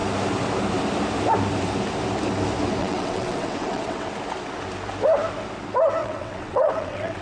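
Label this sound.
dog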